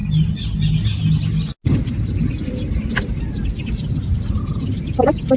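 Outdoor ambience: a steady low rumble, cut by a moment of dead silence just before two seconds in. A faint click comes about three seconds in, and a few short pitched calls sound near the end.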